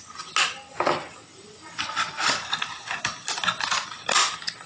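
Irregular sharp clicks and taps of hard plastic being handled against a tabletop, as the clear plastic lure box is picked up and moved. The loudest click comes about four seconds in.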